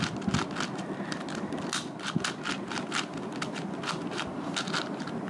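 A plastic 4x4 Rubik's cube being turned quickly by hand: an irregular run of sharp clicks and clacks, several a second, as its layers snap round. The cube turns very smoothly.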